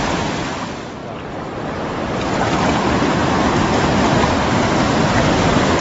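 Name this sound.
river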